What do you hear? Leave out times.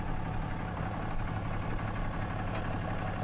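Ram 2500 pickup's engine running steadily at low revs as the truck crawls over rock.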